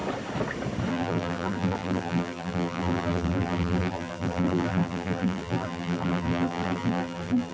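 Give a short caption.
Plastic paddle boat moving on a pond.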